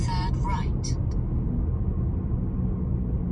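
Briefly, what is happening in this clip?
Steady low rumble of engine and tyre noise inside a car's cabin on the move.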